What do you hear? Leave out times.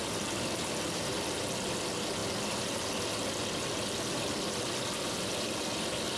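High-pressure gas burner under a large aluminium cooking pot, roaring steadily and loudly without a break.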